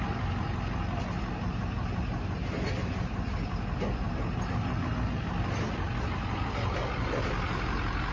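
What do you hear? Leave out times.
2006 Ford F-450's 6.0-litre Power Stroke V8 diesel idling steadily.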